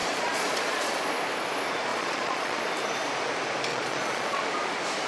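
Steady street background noise, an even hiss like passing traffic, with no clear single event standing out.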